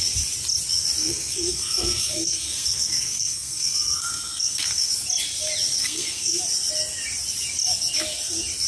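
A cricket chirping, a short high chirp repeated about once a second, with other short, lower calls of wild creatures mixed in.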